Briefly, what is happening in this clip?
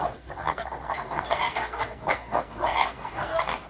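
A flock of flamingos calling without pause: many short honks overlapping in a continuous chatter.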